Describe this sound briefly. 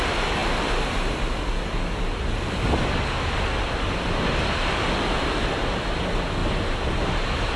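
Steady wind rushing over the microphone, with the wash of the sea beneath, heard from the deck of a moving ferry.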